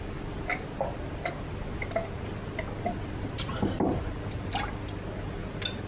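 Milk being drunk from a glass: a run of small gulps and mouth clicks, then a sharper knock about three and a half seconds in as the glass is set down on the wooden table. A few lighter taps follow as the carton is handled.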